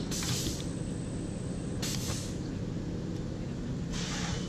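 Pneumatic air hissing from an M&R Gauntlet III automatic screen printing press: three short bursts, each about half a second and about two seconds apart, over a steady machine hum.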